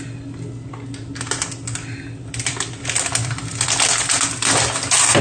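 Plastic chip bag crinkling and rustling as a handheld mini heat sealer is pressed and slid along its top. It starts faint and grows into dense crackling in the second half, with the loudest rustle near the end.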